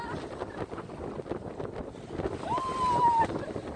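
Wind buffeting the microphone and water rushing along the hull of a sailboat sailing close-hauled. About three quarters through, a short high-pitched tone rises and is held for nearly a second.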